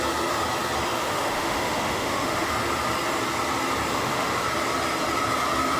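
Handheld electric dryer running steadily, blowing air over wet paint to speed-dry it: an even rushing hiss with a faint steady whine.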